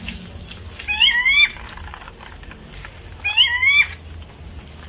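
An animal's short mewing call, heard twice about two and a half seconds apart, each rising in pitch and then dropping.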